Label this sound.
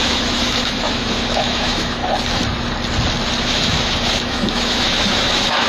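wind and plastic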